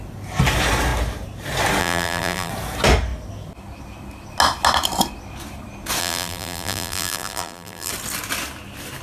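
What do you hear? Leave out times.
Kitchen sounds: water running and dripping, with dishes and utensils knocking now and then.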